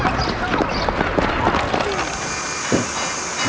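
Playground ambience: faint children's voices and quick running footsteps on tarmac. About two seconds in it gives way to a quiet indoor room tone with a steady faint hiss and a single soft thud.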